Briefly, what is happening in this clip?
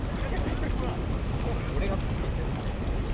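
Wind rumbling steadily on the microphone outdoors, with faint, indistinct voices of people talking in the background.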